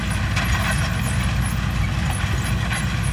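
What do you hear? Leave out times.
Tractor pulling a no-till grain drill through wheat stubble, its engine a steady low rumble heard from across the field.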